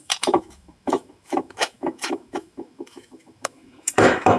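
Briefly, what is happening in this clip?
Aluminium flashlights clicking and knocking against a tabletop as they are handled and set down in a row.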